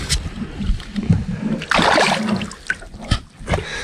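Lake water sloshing and splashing around an action camera held in the water on a pole, with a louder splash about two seconds in.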